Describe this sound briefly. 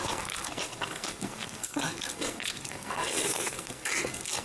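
Close-miked mukbang eating.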